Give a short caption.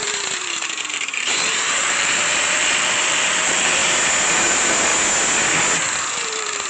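Corded angle grinder with a cutting disc cutting through the steel rocker panel of a 1999 Renault Mégane coupé, running steadily with a high whine. The motor eases off and picks back up a few times as the cut is worked.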